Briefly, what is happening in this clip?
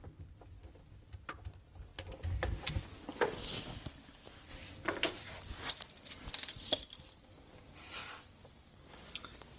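Stripped wires of a refrigerator defrost sensor being handled and twisted together by hand: scattered light clicks and ticks.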